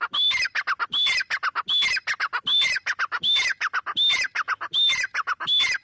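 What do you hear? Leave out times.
Gray francolin calling.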